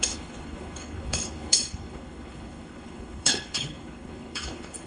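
Metal spoon clinking against a ceramic plate while scooping out mango filling: about six light, ringing clinks at uneven intervals.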